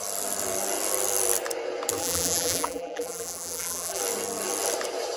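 The tiny electric motor and gears of a Hot Wheels Subaru 22B converted to remote control, whirring as the car drives. The pitch shifts with speed, and it eases off briefly about one and a half and about three seconds in.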